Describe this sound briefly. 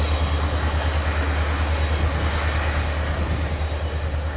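Union Pacific #1111, an EMD SD70ACe diesel locomotive, passing with a train of passenger cars: a steady low diesel engine hum under the rumble and clatter of wheels on the rails.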